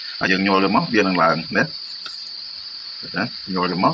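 A man speaking in two short stretches, with a steady high-pitched drone underneath, typical of insects such as crickets.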